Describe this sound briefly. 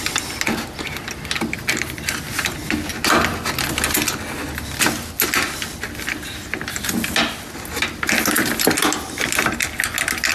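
Irregular clicks, taps and clinks of small metal parts being handled: bolts and T-nuts knocking against the aluminium rail as they are slid into the channel of a quilting machine carriage's rear axle, with a few sharper knocks.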